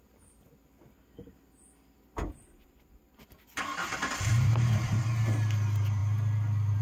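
Pickup truck engine starting about four seconds in: a short crank, then it catches and idles steadily. A faint knock comes before it, about two and a half seconds in.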